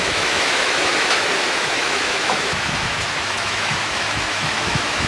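Steady rain falling, an even hiss with a few low thuds, cutting off suddenly near the end.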